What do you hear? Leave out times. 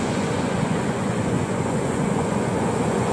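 Heavy monsoon surf breaking on a sandy beach.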